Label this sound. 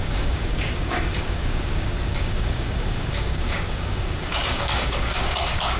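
clicks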